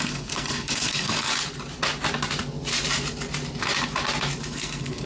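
Plastic food pouch crinkling in irregular sharp clicks as it is shaken out and handled over the pot. It is loudest about half a second in and again about three and a half seconds in, over a faint steady low hum.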